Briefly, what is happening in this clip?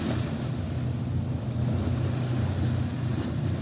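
Wind-driven choppy sea water, with strong wind buffeting the phone's microphone as a steady low rumble and a few stronger gusts.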